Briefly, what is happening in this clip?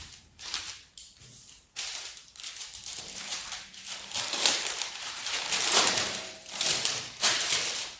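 Sterile surgical gloves being unwrapped and put on.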